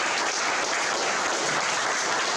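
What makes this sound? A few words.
applause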